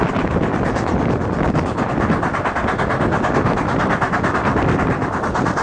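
Steam train running at speed, heard from a carriage window: a loud, steady rushing noise with a fast, even beat of roughly eight strokes a second.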